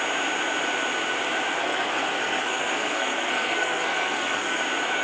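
Ultenic U12 Vesla cordless stick vacuum running steadily: a constant motor whine over rushing air.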